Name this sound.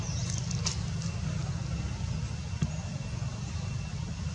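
ambient noise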